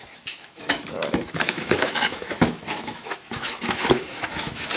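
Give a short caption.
A small blade slicing and scraping along the packing tape of a cardboard shipping box, with cardboard rubbing and knocking as the box is turned and its flaps opened.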